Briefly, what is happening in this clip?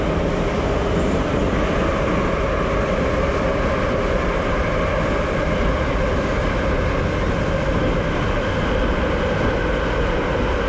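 Old-type metro train running through the tunnel, heard from inside a carriage.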